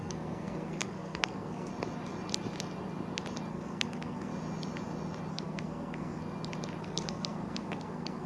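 Steady low hum of an empty underground railway platform, with scattered sharp clicks and ticks at irregular moments throughout.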